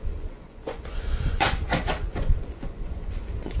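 Hard plastic graded-card slabs being handled and swapped: a few sharp clicks and knocks, the sharpest about one and a half seconds in.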